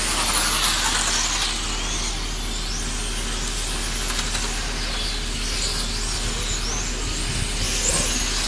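Electric 1/10-scale PRO10 RC pan cars racing, their electric motors whining in high tones that rise and fall as the cars accelerate and brake, over a steady low hum.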